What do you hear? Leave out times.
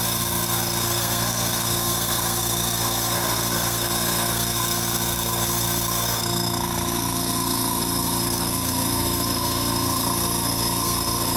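Small airbrush compressor running with a steady hum.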